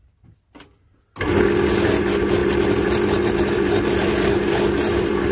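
Wood lathe spinning an oak handle blank while sandpaper is held against it: a steady motor hum under a dense sanding hiss, starting suddenly about a second in. A few faint clicks come before it.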